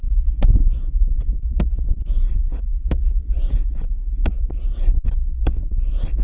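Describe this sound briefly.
Handling noise: a phone's microphone rubbing and scraping against clothing while it is carried, over a steady low rumble, with many sharp clicks scattered through it.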